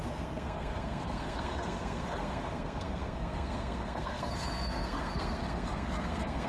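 Freight train of autorack cars rolling past at speed: a steady rumble of steel wheels on rail with some clickety-clack, and a brief thin wheel squeal about halfway through.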